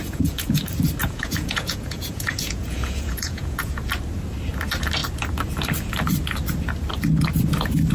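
A cat eating from a shallow dish: faint, quick clicks of chewing, with a few soft low thumps near the start and again near the end.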